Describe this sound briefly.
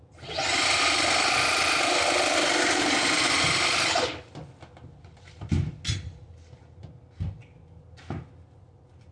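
Scattered clicks and knocks of tools and drain parts being handled.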